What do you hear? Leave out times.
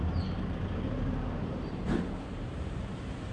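Road traffic rumbling.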